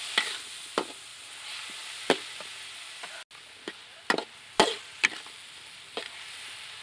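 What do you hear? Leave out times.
Meat and vegetables sizzling in a steel wok while a metal spatula scrapes and knocks against the pan in irregular clacks.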